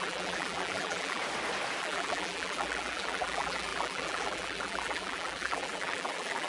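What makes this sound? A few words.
rain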